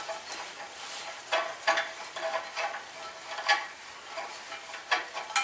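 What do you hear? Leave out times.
Hand tools clinking and scraping against metal engine parts of a riding mower, in scattered light clicks, a few with a short metallic ring.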